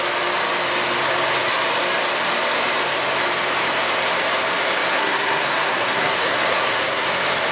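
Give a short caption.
Loram rail grinder at work: its grinding stones on the rails make a loud, steady rushing hiss over the drone of its diesel engines.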